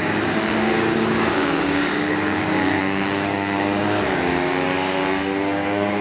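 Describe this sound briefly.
A pack of racing pit bikes, their small single-cylinder engines revving up and down as they go through the corners. Many rising and falling engine notes overlap.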